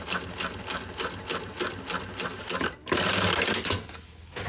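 New-Tech GC-8752-04 twin-needle lockstitch industrial sewing machine stitching denim, its needles and hook clattering in a fast, even run of clicks. About three seconds in it gets louder for roughly a second, then stops. This is a test run after rethreading the machine.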